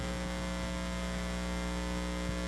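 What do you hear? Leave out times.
Steady electrical mains hum at a low level, a buzz of many evenly spaced overtones, with a few faint ticks.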